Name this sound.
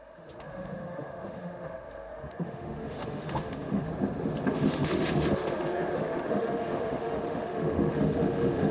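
potter's wheel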